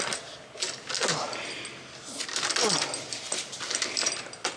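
Steel chain hanging from a tree branch clinking and rattling in irregular metallic clicks as a person climbs it hand over hand, with a few short sounds that drop in pitch.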